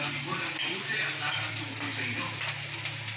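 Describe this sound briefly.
Tofu cubes sizzling as they fry in a metal wok, with a metal spoon scraping and clinking against the pan as they are stirred.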